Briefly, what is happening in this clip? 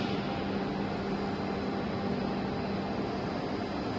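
Plastic pipe production machinery running: a steady hum over an even mechanical drone.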